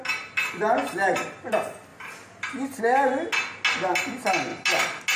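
Chipping hammer striking and scraping a steel plate to knock the slag off an arc-weld bead: sharp metallic taps and clinks, coming in a quick run a little over three seconds in.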